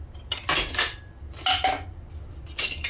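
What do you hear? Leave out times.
Loose metal engine parts clinking and clattering as they are handled and set down: main bearing caps and bearing shells being taken off the block. There are several sharp clinks in quick clusters.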